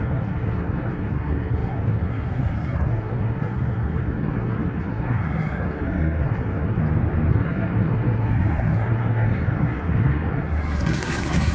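A steady low engine rumble from distant motor traffic, with a hum that swells somewhat through the middle. About eleven seconds in, a harsh hissing noise sets in over it.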